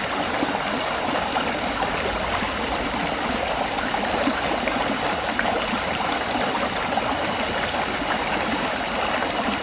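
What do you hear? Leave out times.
Shallow rocky forest stream running steadily over stones.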